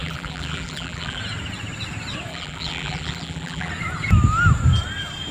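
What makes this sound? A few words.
birds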